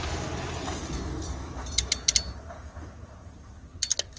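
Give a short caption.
Crimping pliers clicking as they crimp a terminal pin onto a wire: sharp clicks in a few small groups.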